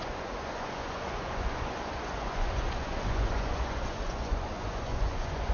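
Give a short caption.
Wind rushing steadily, slowly swelling and easing.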